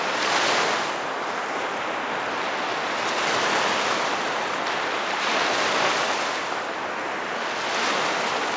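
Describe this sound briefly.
Black Sea surf.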